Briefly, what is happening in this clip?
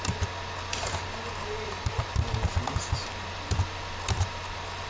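Computer keyboard typing in short bursts of keystrokes with pauses between, as commands are entered, over a steady low hum.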